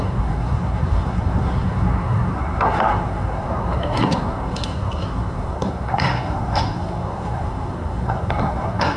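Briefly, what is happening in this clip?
Scattered light clicks, taps and knocks of parts and tools being handled by hand at a car's front wheel arch.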